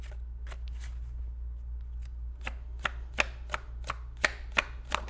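A deck of oracle cards being shuffled by hand: a run of sharp card slaps and snaps, a few a second, with a short lull about half a second in.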